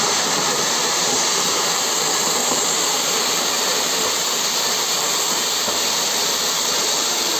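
Large clay-pot fountain firework (matka anar) spraying sparks with a steady, loud hiss.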